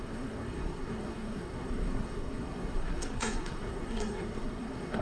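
A steady mechanical hum over a low rumble, with a few sharp clicks and a short clatter in the second half.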